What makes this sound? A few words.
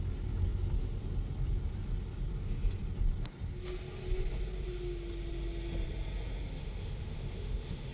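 garbage truck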